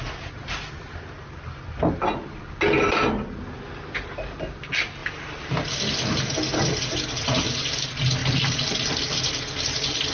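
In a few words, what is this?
water tap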